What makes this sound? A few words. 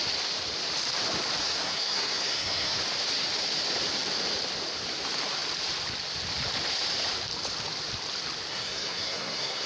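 waves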